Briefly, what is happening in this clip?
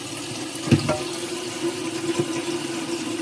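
Tap running steadily into a stainless steel sink as it fills with clean rinse water, the stream splashing onto a fencing mask in the basin.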